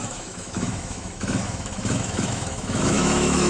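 Motorcycle engine running, getting much louder for about a second near the end as it is revved, then dropping away suddenly.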